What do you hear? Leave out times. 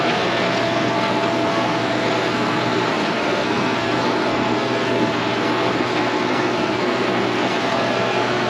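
Case IH 2388 combine harvester running steadily while harvesting corn: a continuous mechanical rush with a faint wavering whine over it.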